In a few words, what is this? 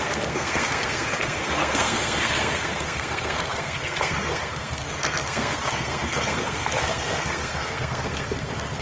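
waves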